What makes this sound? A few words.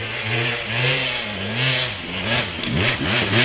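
dirt bike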